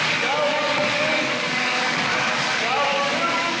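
Electric propeller motors of a 15-foot nylon remote-control blimp whirring, a whine that comes and goes and slides up and down in pitch as the throttle changes.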